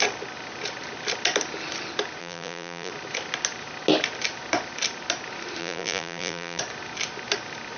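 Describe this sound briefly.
A lock pick and tension wrench working the pins in an American Lock 5530 padlock's brass cylinder: irregular small metallic clicks and ticks.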